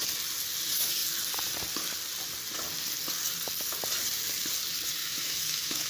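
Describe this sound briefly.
Chicken pieces sizzling in hot oil and onion-tomato masala in a kadai as they are sautéed. A wooden spatula stirs them and scrapes and knocks against the pan now and then.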